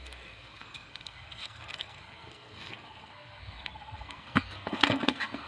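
Fishing rod with a spinning reel being cast: a quick cluster of sharp clicks and knocks from the reel and rod about two-thirds of the way in, then one more sharp click a second later.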